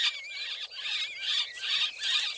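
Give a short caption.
Common kestrel nestlings squabbling at the nest during a feeding: wavering whistled notes.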